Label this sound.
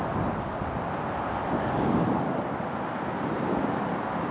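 traffic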